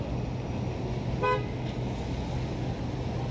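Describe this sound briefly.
Steady street traffic rumble.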